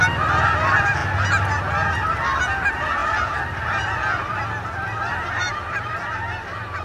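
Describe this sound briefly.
A large flock of geese honking, many calls overlapping into a dense clamour over a low rumble.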